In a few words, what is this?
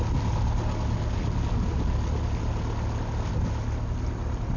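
boat engine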